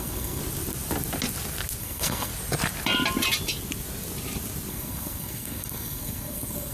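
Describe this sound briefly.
Enamel cooking pot and metal cookware being handled over a wood fire: scattered light clicks and knocks.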